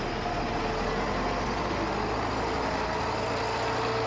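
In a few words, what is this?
diesel railcar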